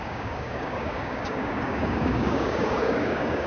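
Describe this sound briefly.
Road traffic.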